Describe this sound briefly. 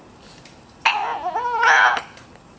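Robot vacuum cleaner running steadily, with two short sounds over its noise.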